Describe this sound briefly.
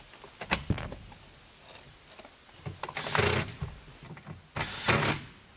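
A new pontoon boat seat handled and pushed onto its base: a sharp knock.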